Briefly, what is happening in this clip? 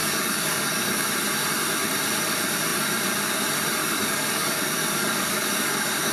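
Zeus MR-6.1 car-audio midrange speaker playing a steady hiss of test noise, reading about 69 dB on the sound-level meter.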